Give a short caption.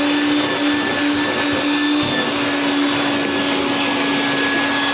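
A few light clicks.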